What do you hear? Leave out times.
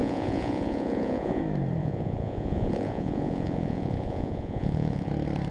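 Motocross bike engine revving hard and dropping away again and again as the rider accelerates, shifts and backs off around the dirt track, heard through an onboard camera with wind noise.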